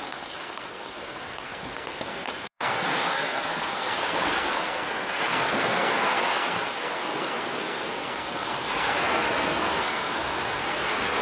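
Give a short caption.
Surf breaking on a beach.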